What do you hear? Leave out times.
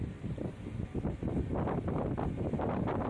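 Wind buffeting the microphone aboard a moving river tour boat, over the boat's steady low running noise, with indistinct talk of people aboard.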